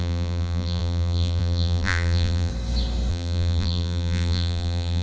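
Short high chirps from a small animal, repeating roughly once or twice a second, over a steady low hum.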